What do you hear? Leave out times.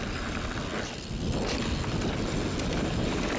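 29-inch mountain bike rolling fast downhill, its tyres rumbling over gravel and grass, with wind buffeting the camera microphone.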